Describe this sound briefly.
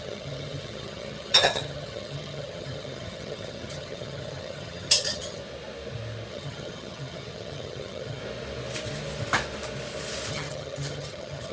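Kitchen clatter: scattered clinks and knocks of crockery and cutlery being handled, with a steady hum underneath.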